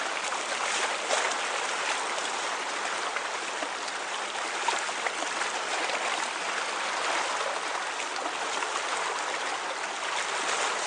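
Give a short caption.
Steady rushing of moving water, like a stream, with small trickles and light splashing clicks scattered through it.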